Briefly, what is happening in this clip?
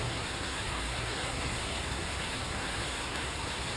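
Steady rain falling on the river and foliage, an even hiss.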